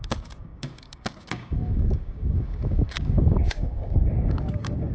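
Suppressed airsoft gas pistol, the Novritsch SSX23, fired as sharp clicks several times in quick succession. About a third of the way in a loud low rumble sets in, with a few more scattered shots over it.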